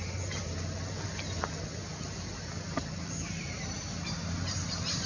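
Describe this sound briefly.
A motor vehicle's engine passing close by.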